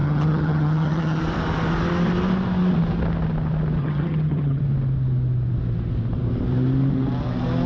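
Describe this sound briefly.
Banger-racing car's engine heard from inside its stripped-out cabin, running hard under throttle. The engine note climbs and drops several times as the revs rise and fall.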